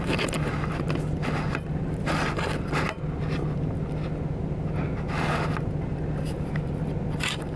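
Scraping and scratching handling noise on the recording device, with a few sharp clicks about one and a half and three seconds in, over a faint low steady hum.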